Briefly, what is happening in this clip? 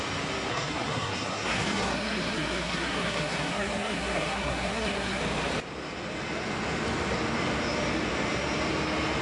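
Loud, steady vehicle engine noise at a race track.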